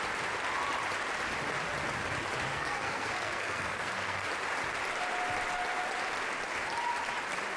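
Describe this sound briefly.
A concert hall audience applauding steadily after the symphony's final chord, with a few voices calling out and cheering over the clapping.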